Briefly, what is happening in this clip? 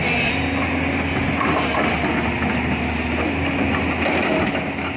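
Tracked excavator's diesel engine running steadily while its steel bucket digs into rocky soil, with scrapes and knocks of the bucket on stones and earth.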